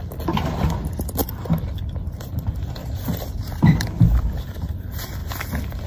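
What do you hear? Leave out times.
Rustling and clicking of a handbag and its strap clip being handled close to the microphone.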